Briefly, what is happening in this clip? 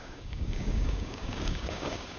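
Rustling and scuffing of clothing and gear close to a chest-worn microphone as the wearer shifts about.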